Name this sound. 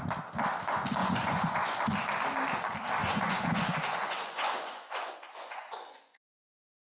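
applause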